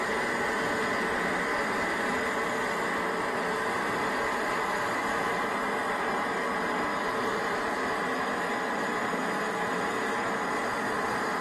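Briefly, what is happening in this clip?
Handheld canister gas torch burning steadily: a loud, even hiss with no breaks.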